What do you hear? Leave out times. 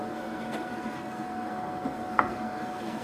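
Belt grinder grinding a steel sword cross-guard.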